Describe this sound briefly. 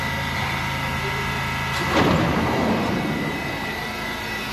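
R68 subway car standing at the platform with its equipment running: a steady low hum and a steady high whine.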